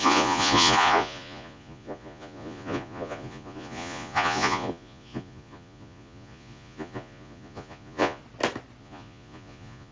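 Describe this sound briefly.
Scissors clicking and snipping at the plastic ties and packaging of a boxed toy.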